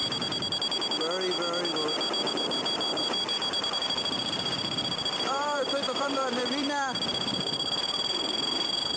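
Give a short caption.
Wind rushing over the microphone during a tandem paraglider flight, a steady loud noise, with brief voice-like calls now and then.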